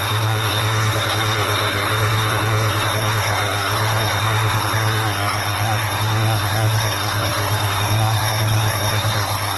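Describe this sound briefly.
Shower water running with an even hiss, under a steady low hum with a regular pulse that is the loudest sound throughout.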